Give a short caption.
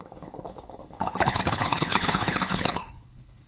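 Water in a glass bong bubbling as smoke is drawn through it.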